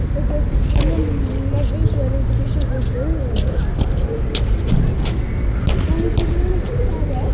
Molėtai, Lithuania, at the lake
a soundscape at the frozen lake